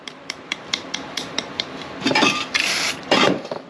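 Spray-paint work: a run of quick, even ticks about five a second, a brief hiss from a spray-paint can around the middle, and a short knock near the end.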